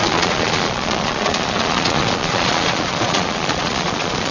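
Hail falling: a steady hiss of precipitation with many small, sharp ticks of pellets striking.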